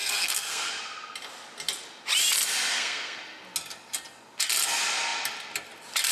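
Cordless drill/driver running in four short bursts as it drives bolts into a steel roof-rack panel. Each burst starts sharply and fades out.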